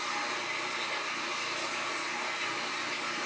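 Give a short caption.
A household machine running with a steady whir and a low hum.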